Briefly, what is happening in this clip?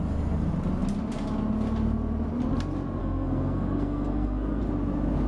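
Dennis Dart SLF bus heard from on board while under way, its diesel engine worked hard, with a hoover-like whine above the engine drone. The engine's pitch falls and rises several times as the bus slows and pulls away again, over road and body noise.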